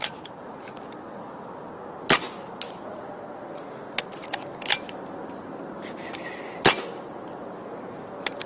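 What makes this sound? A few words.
paintball marker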